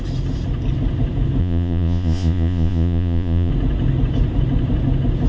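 Mercedes-AMG GT 63 S's twin-turbo V8 idling steadily at about 690 rpm, its sound sitting low in pitch. The engine has a misfire logged on cylinder 4, which the mechanic puts down to a faulty fuel injector.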